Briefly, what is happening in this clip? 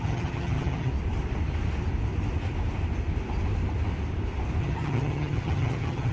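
Electric locomotive and freight train passing at track side.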